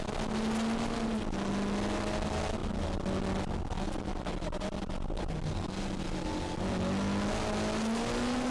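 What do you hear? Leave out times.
Lada 2107 competition car's four-cylinder engine heard from inside the cockpit, running hard at high revs. Its pitch falls and climbs again several times as the driver changes gear and lifts off.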